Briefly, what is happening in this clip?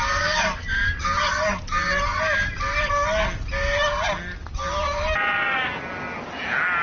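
Greylag geese honking, a quick run of short calls over a low rumble.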